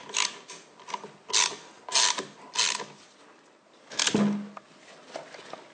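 Socket ratchet turning the forcing screw of a motorcycle chain splitter and riveter tool, with short bursts of ratchet clicks about every half second. About four seconds in there is a louder, lower creak from the tool.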